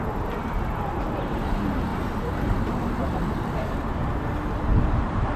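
Wind rumbling and buffeting on the microphone of a camera on a moving bicycle, along with the road noise of the ride and faint chatter from the riders around it.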